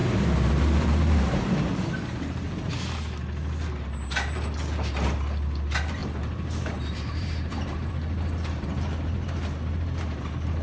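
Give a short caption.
Automated side-loader garbage truck running in low gear.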